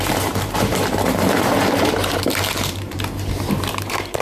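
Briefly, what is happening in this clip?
Packaging crinkling and rustling as it is handled, in irregular bursts with short crackly snaps, over a faint steady low hum.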